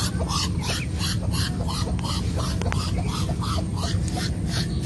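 Muscovy drake hissing in a quick rhythmic series of breathy puffs, about four a second.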